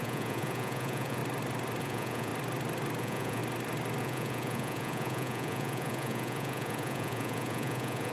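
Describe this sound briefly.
A steady mechanical drone from a running motor or engine, even and unchanging, with no distinct knocks or clicks.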